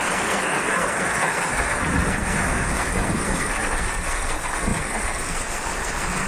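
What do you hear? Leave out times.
Heavy rain pouring down in a dense, steady hiss.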